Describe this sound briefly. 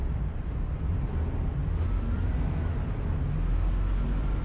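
Wind buffeting the microphone of a helmet-mounted action camera while cycling, over the rumble of downtown street traffic.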